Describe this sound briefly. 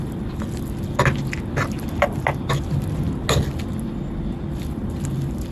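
Metal spoon stirring chunks of lamb and vegetables in their juices in a baking dish, with scattered clicks and scrapes of the spoon against the dish.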